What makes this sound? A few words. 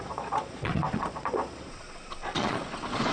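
wood knocking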